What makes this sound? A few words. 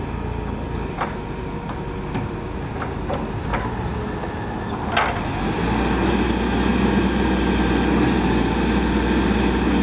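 forklift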